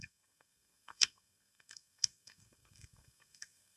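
A man chewing a piece of chicken curry: scattered soft wet mouth clicks, with one louder click about a second in.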